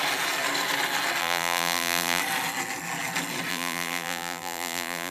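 Pull-back Thomas the Tank Engine toy running around a plastic track: its wound spring motor and gears whirring steadily.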